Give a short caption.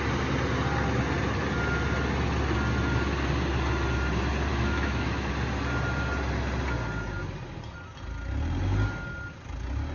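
Diesel engine of a Caterpillar 426F backhoe loader running under work.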